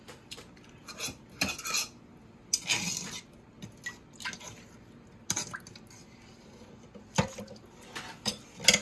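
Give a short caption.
Kitchen utensils clinking and knocking against dishes and pans in scattered strokes.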